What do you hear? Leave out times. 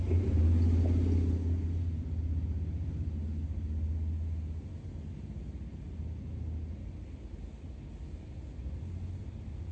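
A low, steady rumble.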